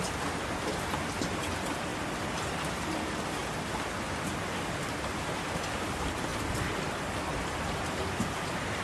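Steady rain falling, with a few louder single drops ticking out above the constant hiss.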